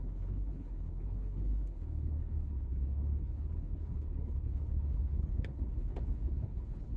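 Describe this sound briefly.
Street traffic: car engines running and passing over a steady low rumble.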